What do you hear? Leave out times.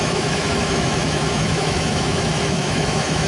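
Boeing 737-300 freighter's CFM56 turbofan engines running at taxi power, a steady jet whine and rush.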